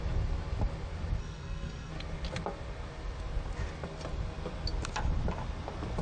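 Irregular light metallic clicks and taps as a hand works at the starter motor's bolts and wiring behind the intake manifold, over a steady low background hum.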